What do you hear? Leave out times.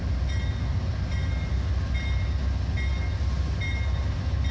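Two Amtrak P42 Genesis diesel-electric locomotives pulling a passenger train out of a station: a deep, steady diesel rumble that grows louder as they draw closer.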